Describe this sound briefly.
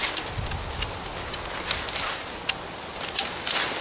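Shock-corded metal tent poles clicking and clinking as their sections are unfolded and snapped together.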